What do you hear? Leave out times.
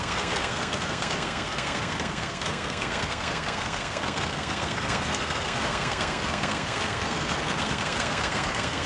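Rain falling on sheet metal, a dense, steady patter with no let-up.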